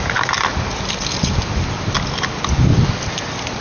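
Heddon Tiny Torpedo lures and their metal treble hooks clinking and jingling against each other and the plastic tackle box as a handful is scooped up. The clicks come thickest in the first second, then scattered.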